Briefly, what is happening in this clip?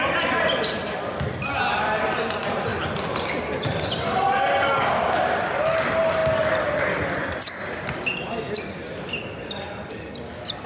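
Indoor volleyball rally: players calling out to each other, sharp slaps of the ball being hit, and short sneaker squeaks on the hardwood court, all echoing in a large gym hall.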